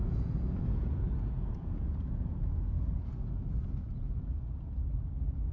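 Mahindra Bolero Neo driving, a steady low rumble of engine and road noise.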